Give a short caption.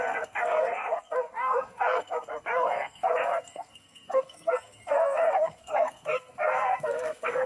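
A pack of beagles baying and yelping together on a rabbit's scent trail, many voices overlapping without a break.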